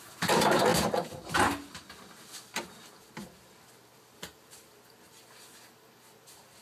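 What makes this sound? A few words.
knocks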